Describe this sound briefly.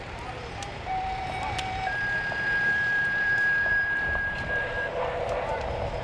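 Fire engine pulling up: its engine note drops as the truck slows.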